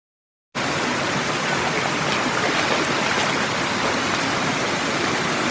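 Waterfall's rushing water: a steady, even noise that cuts in suddenly about half a second in, after a moment of dead silence.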